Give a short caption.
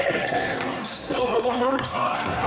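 A basketball dribbled on a gym floor amid people's voices, echoing in a large hall.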